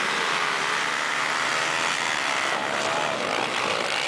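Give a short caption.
A pack of motocross bikes racing, their engines revving together in a loud, steady buzz with individual bikes rising and falling in pitch.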